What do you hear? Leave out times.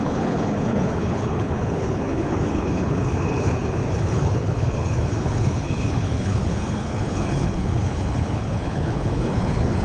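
Military jet engines at close range. An F/A-18 Hornet's twin turbofans run at taxi power with a steady whine.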